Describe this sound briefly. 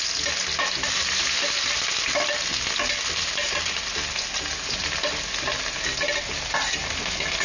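Chopped onions frying in hot oil in a metal kadai with a loud, steady sizzle, strongest as they first hit the oil. A metal spatula stirs and scrapes against the pan, giving scattered clicks and taps.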